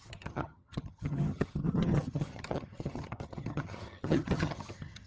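Handling noise right at the webcam's microphone as it is carried and moved about: a rapid run of knocks and clicks with loud rubbing and rustling.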